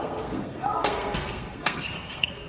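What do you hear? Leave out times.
Badminton racket strikes on a shuttlecock during a doubles rally.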